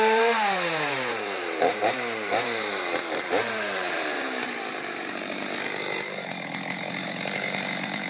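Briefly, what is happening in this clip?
Stihl 039 two-stroke chainsaw cutting apple-tree branches, revving up and down over and over with each cut.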